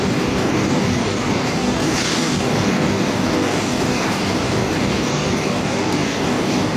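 Steady, loud rumble and hum of heavy machinery running, with a brief hiss about two seconds in.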